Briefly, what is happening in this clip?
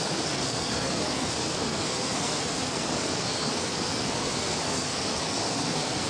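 Steady rushing of water, an even, unbroken noise that neither rises nor falls.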